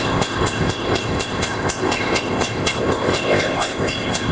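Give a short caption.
Freight train of autorack cars rolling past at speed: a steady rumble and rattle of steel wheels on the rails, with a fast regular ticking and a faint steady high ringing over it.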